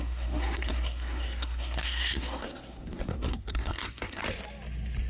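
Twigs and dry brush snapping and crackling as someone pushes through dense undergrowth, a run of sharp, irregular cracks from about two and a half seconds in, over a steady low rumble in the first half.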